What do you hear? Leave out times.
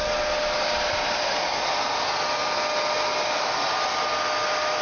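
Parlux 3500 hair dryer running steadily: a constant rush of blown air with a steady motor whine.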